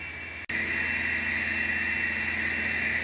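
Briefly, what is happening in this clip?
Vactor truck vacuum pulling through its suction hose while it sucks out a grated trench drain: a steady rushing noise with a high whistle over a low hum.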